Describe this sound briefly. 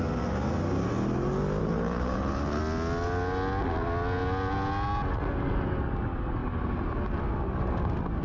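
Yamaha R1 superbike's inline-four engine launching from a race start, heard from the onboard camera.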